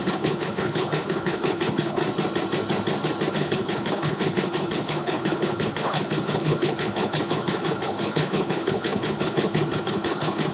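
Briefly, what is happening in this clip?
CNY E900 computerized embroidery machine stitching a design, its needle running in a rapid, steady rhythm as the hoop carriage moves.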